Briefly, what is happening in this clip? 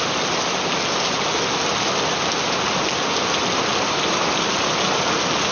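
Heavy rain falling steadily, a dense even hiss of countless drops on a surface.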